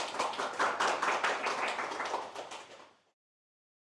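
A small audience applauding: dense, irregular hand clapping that thins out and then cuts off abruptly a little past three seconds in.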